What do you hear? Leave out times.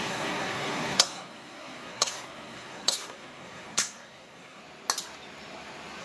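Metal spatula clanking and scraping against an aluminium wok while rice noodles are tossed and stirred, in irregular sharp knocks, some single and some in quick runs.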